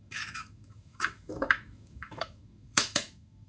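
Hen's eggs being cracked open by hand: a series of short, sharp eggshell cracks, the loudest two close together about two and a half seconds in.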